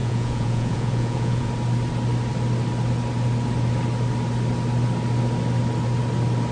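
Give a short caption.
1993 Casablanca Delta II ceiling fan running fast on a solid-state speed control with its pull chain on high: a steady low motor hum under an even rush of air from the blades. With the chain on high the control works well and the fan stays near quiet.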